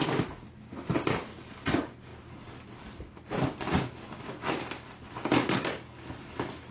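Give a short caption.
Plastic bubble wrap being handled and pulled open by hand, crinkling and rustling with a steady run of crackles and several louder crunches.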